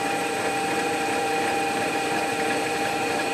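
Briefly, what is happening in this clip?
Metal lathe running with a steady multi-tone whine while a center drill in the tailstock is fed into a spinning phosphor bronze bush.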